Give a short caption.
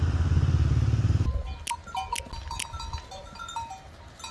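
Bells on a flock of sheep and goats clinking and jingling irregularly as the animals move.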